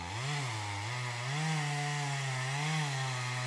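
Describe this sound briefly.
Chainsaw running and cutting into a large beech, its engine pitch holding steady for stretches and repeatedly rising and dipping as the throttle and load change.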